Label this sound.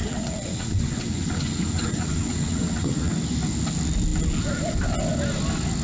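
boat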